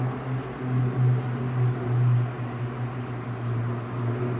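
Formation of single-engine propeller aircraft flying overhead: a steady propeller drone on one low pitch, its loudness swelling and easing slightly.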